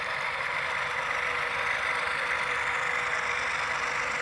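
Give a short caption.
HO scale model train, led by ScaleTrains ES44AC locomotives, running past on the layout.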